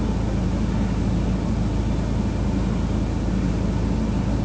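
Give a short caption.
Steady low hum with a faint hiss inside the cabin of a stationary BMW X5, unchanging throughout.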